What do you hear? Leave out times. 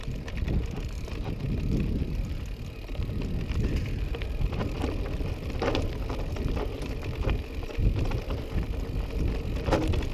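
Mountain bike riding a rough dirt track: a steady low rumble of wind on the microphone and tyres on the ground, with scattered sharp clicks and rattles from the bike.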